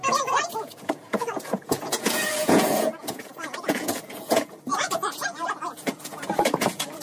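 Knocks, rattles and clatter of a hand truck being wheeled with a heavy appliance across a concrete floor, with a louder noisy stretch lasting under a second about two seconds in. Brief indistinct voices come and go.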